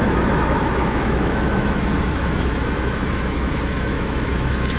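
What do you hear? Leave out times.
Steady low outdoor background rumble, even throughout, with no distinct events.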